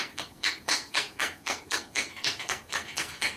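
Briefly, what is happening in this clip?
Percussive hand-chopping massage on a bare forearm, with the hands pressed together in prayer position, giving rapid sharp clicking taps.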